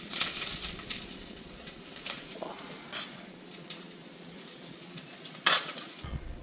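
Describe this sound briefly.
Kitchen clatter around a cast-iron pot of gumbo.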